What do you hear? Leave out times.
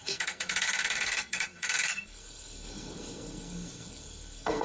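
Steel-on-steel rattling and scraping as a small splined shaft is worked into a bored steel sleeve held in a lathe chuck.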